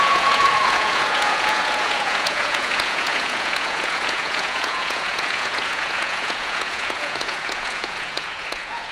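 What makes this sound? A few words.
applause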